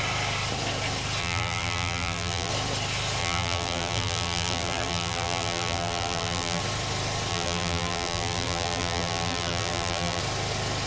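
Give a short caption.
Engine of a drain jetting machine running steadily at a constant speed, with a strong low hum that does not change.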